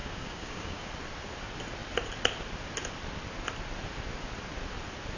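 A handful of faint, scattered computer-keyboard keystrokes over near-silent room hiss.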